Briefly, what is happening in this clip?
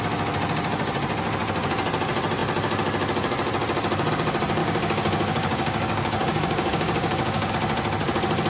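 Tajima multi-head computerized embroidery machines stitching a logo into T-shirts: a steady, loud mechanical clatter of the needle bars driving through the fabric, with several heads running at once.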